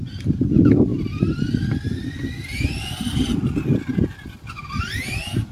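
Electric motor of a radio-controlled model van whining as it speeds up and eases off on the road: one whine rises over about two seconds and falls away, then a second dips and climbs again about four and a half seconds in, over a low rumble.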